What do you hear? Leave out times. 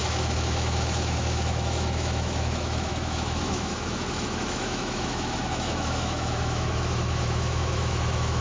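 Diesel engine of a Kubota DC95 rice combine harvester running steadily at low speed.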